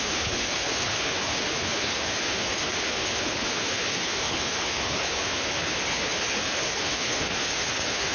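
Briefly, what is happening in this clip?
Steady hiss of rain falling.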